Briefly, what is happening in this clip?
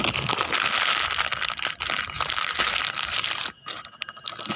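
Close crinkling and rustling handling noise, like plastic or cloth being worked right by the microphone while the eel hook is rebaited. It comes in two long spells.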